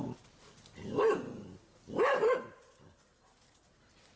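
Indian pariah dogs (INdogs) giving alarm barks at a spectacled cobra. A lower, drawn-out sound at the start is followed by a sharp bark about a second in and a quick double bark just after two seconds. This special barking is, by the owner's account, always the sign of a snake.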